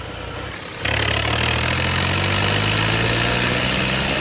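John Deere tractor's turbocharged diesel engine under way. About a second in, the throttle opens and the engine gets suddenly louder, with a thin high turbo whistle rising slowly above it.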